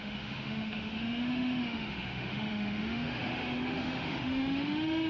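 Pickup truck engine revving under load as it churns up a deep mud slope. Its note rises and falls as the throttle is worked, and it grows louder as the truck comes closer.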